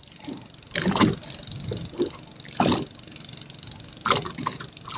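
Water slapping against the hull of a small fibreglass boat drifting at sea, in several short separate splashes a second or more apart.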